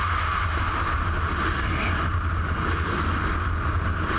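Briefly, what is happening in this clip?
Freefall wind rushing over a GoPro's microphone: a loud, steady rush of noise.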